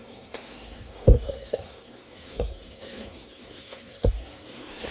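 Insects, crickets among them, keeping up a steady high-pitched drone, with a few low thumps; the loudest comes just under one and a half seconds in, and two more about two and a half and four seconds in.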